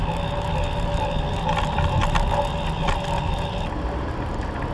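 Steady low rumble of street and road noise, with a few light clicks about two seconds in.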